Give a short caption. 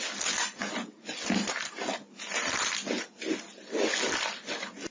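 Crunchy iceberg slime being pressed and squeezed by hand.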